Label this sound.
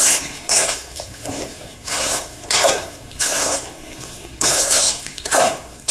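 spoon stirring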